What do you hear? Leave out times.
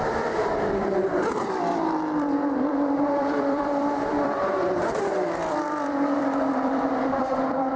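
Ferrari 599 XX track cars' V12 engines running hard on a circuit, the pitch climbing under acceleration and dropping at each gear change or lift.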